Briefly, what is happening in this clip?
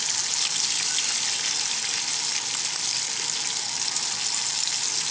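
Fish pieces sizzling in hot oil in a non-stick frying pan, a loud steady hiss.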